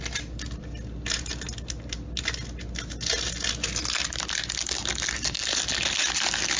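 Foil wrapper of a 2019 Topps Chrome trading-card pack crinkling and tearing as it is ripped open, starting about three seconds in after a few light handling clicks.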